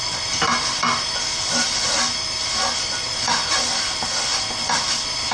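Silicone pastry brush spreading butter over a hot crêpe pan on a gas burner: light brushing over a steady faint hiss, broken by about six sharp clicks and knocks as the brush and the pan shift on the burner.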